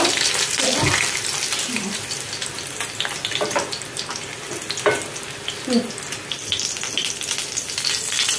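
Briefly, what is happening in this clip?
Lavash rolls stuffed with cheese and cottage cheese sizzling as they fry in vegetable oil in a frying pan, a steady hiss. Now and then the metal forks that are turning the rolls click against them and the pan.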